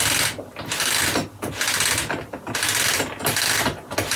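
The roller mechanism of an original Hitachi train destination blind being wound through by hand, making a rapid ratcheting clatter. The clatter comes in repeated strokes of about half a second each, with short breaks between them.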